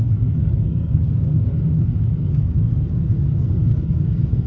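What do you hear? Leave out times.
Jet airliner's engines at takeoff thrust with rushing air, heard inside the cabin as a loud, steady low rumble through liftoff and the initial climb, with a few faint steady whines above it.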